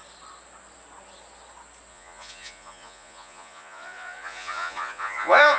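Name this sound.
chicken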